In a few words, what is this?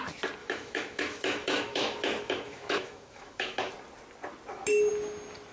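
ratchet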